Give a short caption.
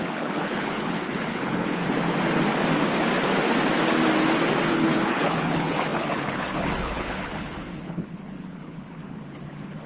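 Jeep Cherokee Trailhawk driving through a flooded mud hole.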